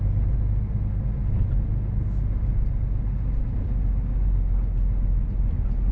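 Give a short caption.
Scania S500 truck tractor unit driving without its trailer: a steady low engine and road rumble.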